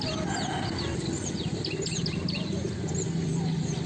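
Small birds chirping outdoors in a quick, irregular run of short high chirps, over a low steady hum, with one brief click near the end.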